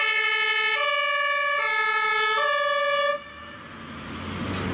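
German ambulance two-tone siren alternating between a high and a low note, cutting off sharply about three seconds in. Road traffic noise then rises in its place.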